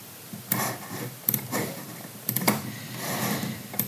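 A few faint, scattered computer mouse clicks over quiet room tone.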